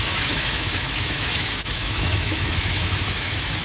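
White beans, tomato and vegetables sizzling steadily in olive oil in a frying pan, with one faint click a little under two seconds in.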